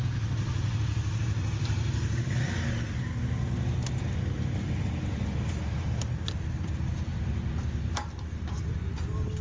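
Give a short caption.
Motorcycle engines idling and running at low speed, a steady low rumble.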